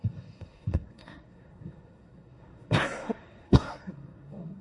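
A person coughing twice in quick succession about three seconds in, after a few light knocks in the first second.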